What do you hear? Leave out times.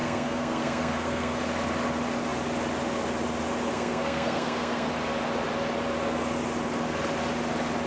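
A boat's outboard motor running at a steady cruising speed, a constant drone over the rush of water from the hull and wake.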